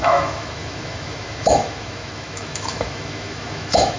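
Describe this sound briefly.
Glass cupping cups set one after another onto a bare back in fire cupping, each landing with a sharp pop as the flame-heated cup seals.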